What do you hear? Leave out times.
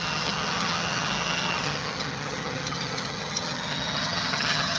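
Hovercraft engine and fan running on the water, a steady buzz whose speed rises and falls several times.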